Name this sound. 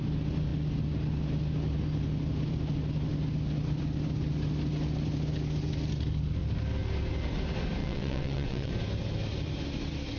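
engine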